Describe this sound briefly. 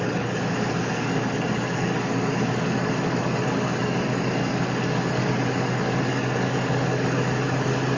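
1999 Ford F-350's 7.3-litre Powerstroke turbo-diesel V8 heard from inside the cab while driving, a steady engine drone under road noise.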